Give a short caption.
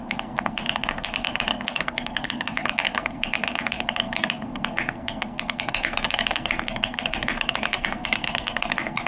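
Typing on an Alpine65 custom mechanical keyboard built with a brass plate, full foam and lubed, filmed Creamsicle linear switches.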